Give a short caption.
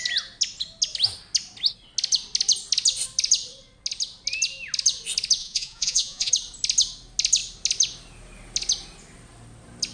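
Bar-winged prinia (ciblek) singing: long runs of rapid, high chirps broken by short pauses, with now and then a lower down-slurred note.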